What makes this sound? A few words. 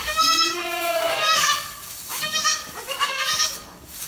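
goat kid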